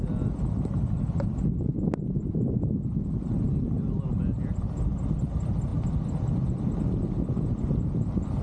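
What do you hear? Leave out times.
Wind buffeting the camera microphone in irregular gusts over the steady low rumble of a truck driving slowly.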